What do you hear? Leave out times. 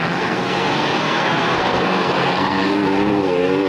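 Mini bike engines running out on a dirt track, a steady mix of engine notes.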